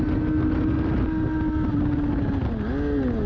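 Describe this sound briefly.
Race motorcycle's engine under full race load, heard from on the bike with rushing noise over it. The engine note falls as the bike slows, climbs again, holds high with small shifts and a slow sag.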